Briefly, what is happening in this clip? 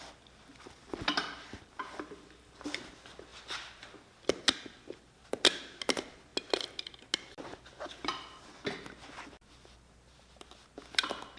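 A utility knife and a pick cutting and prying the heat-fused sole off a Dr. Martens boot's welt. The sound is an irregular run of sharp clicks, snaps and scrapes as the sole tears away.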